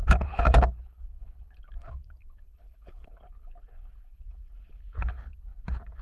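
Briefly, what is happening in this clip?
Muffled water noise heard through an underwater camera as a spearfisher moves among river rocks.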